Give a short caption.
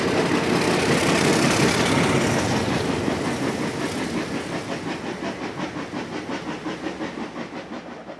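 NSWGR C35 class steam locomotive 3526 passing.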